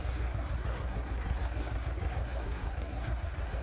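Tractor engine idling with a steady low, evenly pulsing throb.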